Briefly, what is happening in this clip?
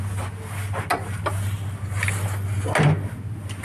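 A door being opened and handled: several sharp clicks and knocks.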